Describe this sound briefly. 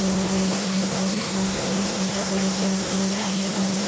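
Jet ski engine running at a steady pitch while underway, under a loud rushing hiss of wind on the microphone and water past the hull.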